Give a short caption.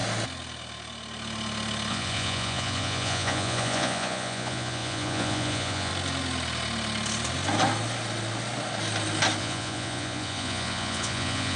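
Backhoe loader's diesel engine running under load, its pitch rising and falling over and over as the hydraulic digging arm works.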